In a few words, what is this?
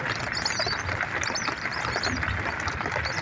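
whistling duck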